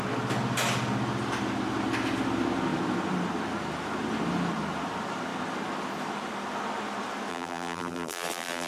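Hobart 140 MIG welder with the gun trigger held to purge shielding gas: the wire-feed motor runs with a low hum for about five seconds, with a couple of light clicks, then a short loud hiss near the end.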